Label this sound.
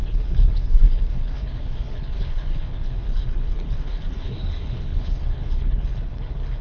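car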